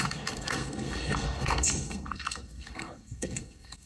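A scatter of sharp clicks and snaps from pliers and electrical wires being handled, loudest in the first second and again about one and a half seconds in, thinning out towards the end.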